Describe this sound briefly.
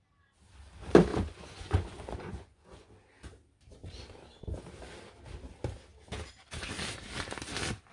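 Paper shopping bags rustling and crinkling as folded clothes and hats are pressed and packed into them, with irregular sharp crackles and light knocks of handling.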